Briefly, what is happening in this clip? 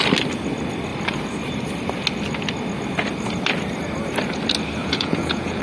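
Footsteps crunching on railway track ballast, with scattered short, sharp pops from distant firecrackers.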